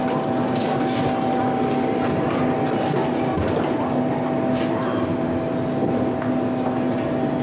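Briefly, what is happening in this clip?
Kitchen work noise: a steady machine hum with scattered sharp knocks and clatters.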